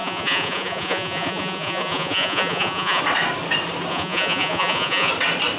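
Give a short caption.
Metal spatula scraping and clattering on a flat-top griddle as food is worked, in irregular clusters of sharp clicks and scrapes over a steady kitchen hiss.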